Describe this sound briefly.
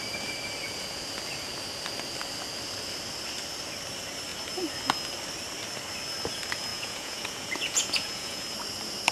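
Forest ambience.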